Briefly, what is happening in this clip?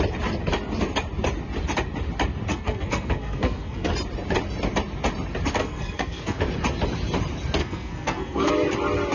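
Railway passenger coaches rolling past close by behind a steam locomotive: a steady rumble with wheels clicking and clattering over the rail joints.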